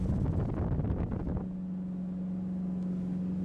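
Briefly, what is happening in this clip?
Motorboat under way, its engine giving a steady hum over rushing wind and water noise.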